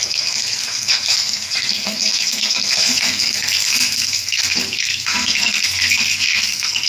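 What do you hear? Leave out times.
Chicken pieces deep-frying in hot oil in a wok, sizzling and crackling steadily. A metal spatula stirring in the wok knocks against it now and then.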